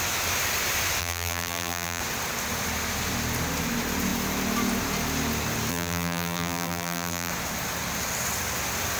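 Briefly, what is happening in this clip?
Heavy tropical rain pouring down steadily on a street, an even hiss.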